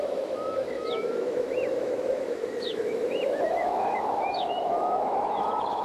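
Forest ambience track of small birds chirping in short rising and falling notes over a loud rushing noise that slowly swells and fades, looping about every six seconds.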